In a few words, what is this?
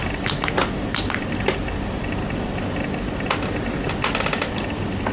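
smartphone handling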